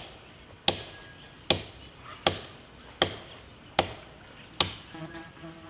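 A wooden stick striking wood: seven sharp knocks at an even pace, about one a second, ending about two-thirds of the way through. A steady insect buzz underneath.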